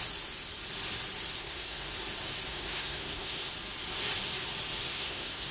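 Hempel IH-25 automatic copy-turning lathe for short wooden handles running: a loud, steady, high rushing noise from the machine, swelling a little every second or so.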